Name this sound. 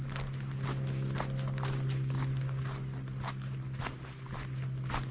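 footsteps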